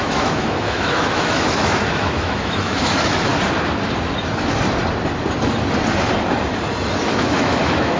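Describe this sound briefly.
Double-stack container well cars of a Canadian Pacific freight train rolling past, their steel wheels clattering over the rail joints with a steady rumble.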